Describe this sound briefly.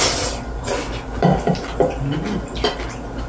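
Chopsticks and a spoon clicking and scraping against ceramic plates and a glass rice bowl at a meal, in scattered separate clinks.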